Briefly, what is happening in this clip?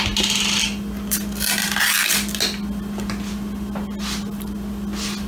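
Utensils scraping and clinking against a glass mixing bowl as Miracle Whip is scooped in with a silicone spatula, in scattered short scrapes and knocks.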